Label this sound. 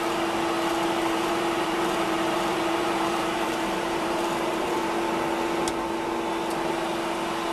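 spray can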